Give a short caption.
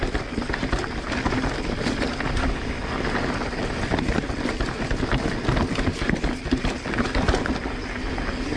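Transition Sentinel full-suspension mountain bike being ridden over rough trail. The tyres roll over dirt and roots with a dense, irregular clatter of knocks and rattles from the bike.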